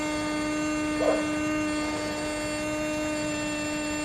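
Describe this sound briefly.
Steady electrical hum of a homemade heat pump running, its compressor and cooling fan holding one unchanging pitch with a stack of higher overtones.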